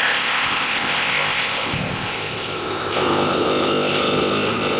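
Heavy rain hissing, then about three seconds in a switch to a 1/8-scale nitro RC buggy's small glow-fuel engine idling steadily.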